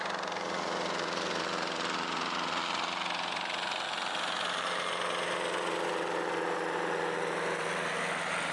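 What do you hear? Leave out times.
Royal Aircraft Factory B.E.2 biplane's piston engine and propeller running as it taxis past on grass.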